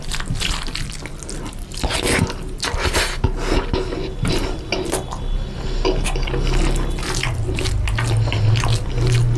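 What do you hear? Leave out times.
Close-miked eating sounds: fingers mixing rice into oily chicken curry gravy on a plate and a person chewing mouthfuls, with many short clicks throughout.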